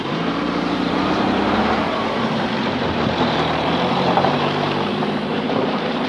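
Van engine running as the van drives off, its note rising and dropping back a few times. The sound cuts off suddenly near the end.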